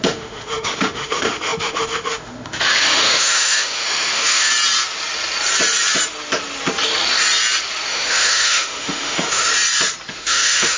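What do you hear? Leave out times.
A hand file scraping along the steel edge of a hand-forged sickle blade.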